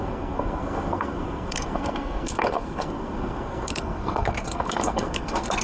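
Icicles being knocked and broken off a roof edge by a gloved hand, with scattered clinks and ticks of snapping ice that come more often near the end.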